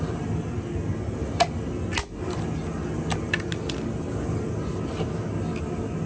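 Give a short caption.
A broad knife chopping and knocking into a green bamboo pole against a wooden block, cutting out notches: sharp, irregular knocks and clicks over a steady low background hum.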